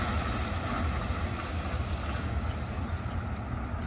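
Steady outdoor rumble: wind buffeting the microphone over a distant hum of traffic.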